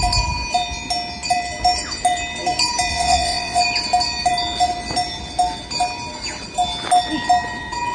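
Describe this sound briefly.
Many bells on a large flock of sheep, clanking and ringing together without pause, several pitches at once.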